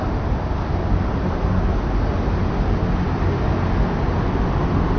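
Steady low rumbling background noise, even throughout, with no distinct events.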